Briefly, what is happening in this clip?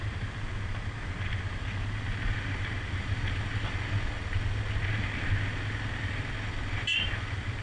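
Royal Enfield Himalayan motorcycle's single-cylinder engine running at low road speed on gravel.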